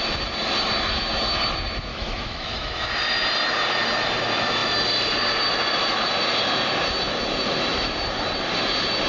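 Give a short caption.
Boeing 767 jet engines running at low power as the airliner taxis, a loud steady rush with a high whine.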